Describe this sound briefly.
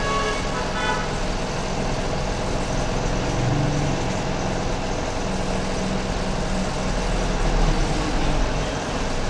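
Road traffic.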